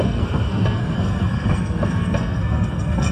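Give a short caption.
Vintage passenger coaches of an excursion train rolling slowly past, a steady low rumble with irregular clicks as the wheels pass over the track.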